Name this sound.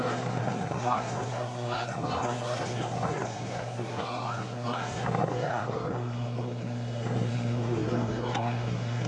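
boat engine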